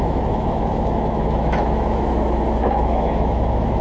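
Fishing charter boat's engine running steadily, a low continuous rumble with a constant hum beneath it.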